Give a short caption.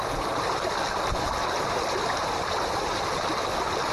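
Steady rush of water flowing along a small irrigation channel.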